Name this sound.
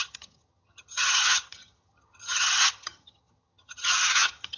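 apple peeling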